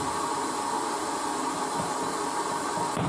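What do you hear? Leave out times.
Steady hiss of a hot-air rework tool blowing at the phone's glued glass back, with a faint steady tone in it. Over it, light clicks and knocks as a rubber suction cup is pressed onto the glass and worked with the fingers to try to lift the back.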